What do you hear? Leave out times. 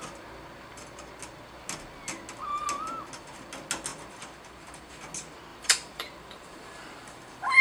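A kitten's claws ticking and scratching as it climbs a window screen: quiet, irregular clicks throughout.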